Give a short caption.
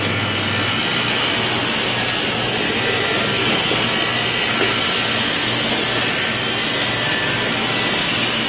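Steady faint whir and hiss of Bachmann N-gauge Peter Witt DCC streetcars running continuously around the track.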